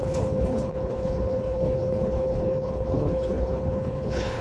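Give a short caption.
Flux-core welder humming steadily with a constant whine, with a few light clicks.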